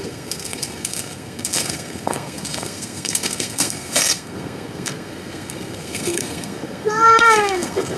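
A cat meows: a faint short call near the start and one clear drawn-out meow, rising then falling, about seven and a half seconds in, over scattered light clicks and taps.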